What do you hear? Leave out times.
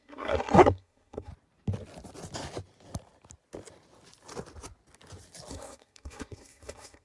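Plastic bubble wrap and parcel packaging crinkling and tearing as it is pulled off a shoe box, with scattered handling clicks.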